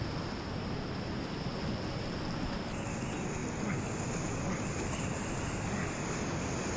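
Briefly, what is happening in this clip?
Steady roar of rushing, churning whitewater in a big-volume river rapid, heard from a canoe running through the waves.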